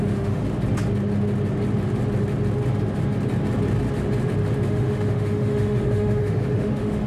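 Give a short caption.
Diesel engine of an M62 locomotive running steadily under load, heard from inside its driving cab, a constant deep drone with held engine tones, while the locomotive hauls a loaded train of tank cars.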